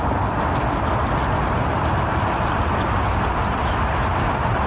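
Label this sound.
ambient noise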